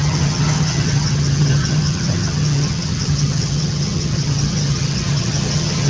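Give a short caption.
Steady low mechanical rumble, like an engine running, with a thin, high, evenly pulsing trill above it.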